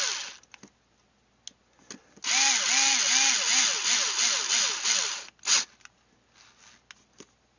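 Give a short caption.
Ryobi cordless drill/driver driving small screws into a two-stroke carburetor's diaphragm cover.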